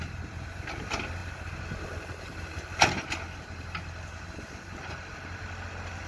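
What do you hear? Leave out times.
Small tracked excavator's engine running as it digs soil, a steady low hum with several sharp knocks and clanks from the bucket and arm, the loudest late on.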